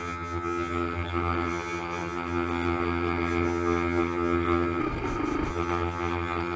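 Motorcycle engine running steadily at low road speed, heard from a camera mounted on the bike, with road and wind noise underneath.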